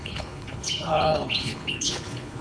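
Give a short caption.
Wild birds chirping and tweeting in short, scattered calls.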